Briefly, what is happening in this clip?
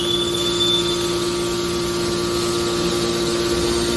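Hydraulic power unit of a scrap metal baler running steadily: the electric motor and hydraulic pump give a constant hum.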